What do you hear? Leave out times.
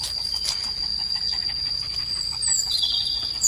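Steady high-pitched insect drone.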